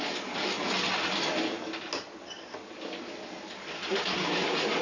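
00 gauge model locomotive's small electric motor running at full speed along the track: a steady, rattly mechanical whirr that gets louder near the end, with one sharp click about two seconds in. The locomotive is not running right.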